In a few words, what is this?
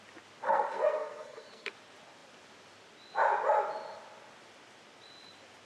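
dog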